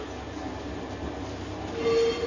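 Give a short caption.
Historic tram heard from inside the car.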